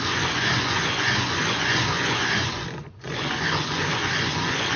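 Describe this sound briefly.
Hand-cranked circular sock machine knitting: a steady mechanical clatter of the needles and cam parts as the cylinder is turned round, row after row.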